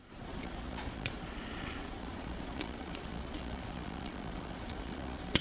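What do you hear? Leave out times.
Needle-nose pliers clicking against a roll pin and axle end as the pin is nudged into centre.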